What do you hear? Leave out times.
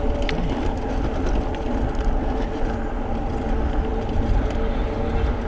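Eahora Juliet e-bike riding along a paved trail at a steady pace: heavy wind rumble on the microphone with a steady whine and tyre noise underneath, and a few sharp clicks.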